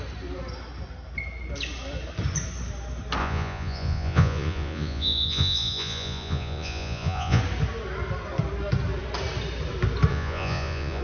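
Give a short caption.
Basketball dribbled and bouncing on a hardwood gym floor during a game, with several brief high sneaker squeaks and players' voices, echoing in a large hall.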